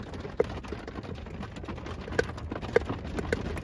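Rain pattering and drumming on the metal roof of a 2004 Chevy Astro van during a thunderstorm: a steady hiss full of irregular ticks, with louder single knocks scattered through, the loudest about three seconds in.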